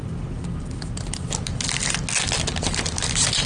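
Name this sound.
foil wrapper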